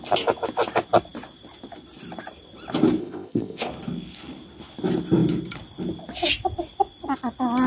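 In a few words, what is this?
chicken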